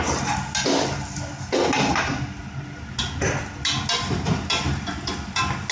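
Wooden spoon knocking and scraping against a stainless-steel saucepan while stirring a beer reduction, with irregular clicks and knocks about once a second, the sharpest one near the end.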